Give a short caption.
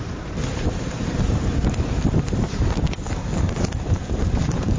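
SUV driving through deep snow: the engine running and the tyres churning and throwing up snow, with wind buffeting the microphone.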